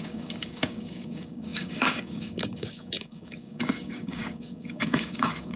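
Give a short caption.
Hands mixing mustard-coated fish chunks in a plastic tub, with a seasoning can shaken over them.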